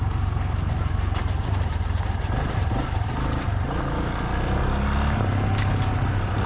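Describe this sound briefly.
Motorcycle engine running steadily while riding.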